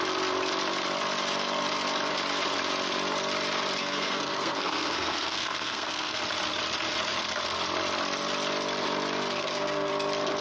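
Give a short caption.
Motor of a homemade wooden corn sheller running steadily.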